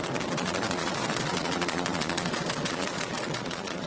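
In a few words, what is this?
drum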